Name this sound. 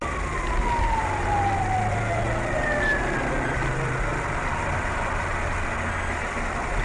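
traffic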